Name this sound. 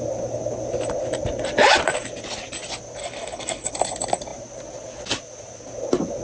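zipper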